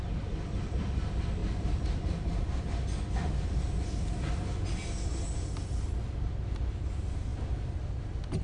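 Freight train of autorack cars rolling past at close range: a steady rumble of steel wheels on rail, with high wheel squeal in the middle and two sharp clacks near the end.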